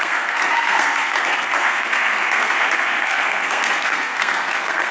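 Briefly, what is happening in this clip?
A crowd applauding.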